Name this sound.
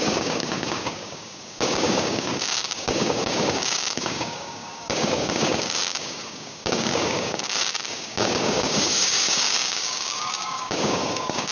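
fireworks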